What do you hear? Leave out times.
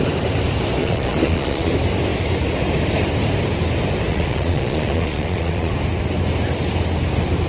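Sea water rushing and splashing past the hull of a moving boat, over a steady low engine drone, with wind on the microphone.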